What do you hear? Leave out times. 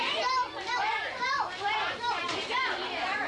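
Many children's voices chattering and shouting over one another without pause, a steady din of kids at play in a room.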